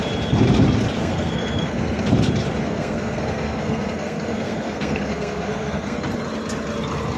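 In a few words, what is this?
excavator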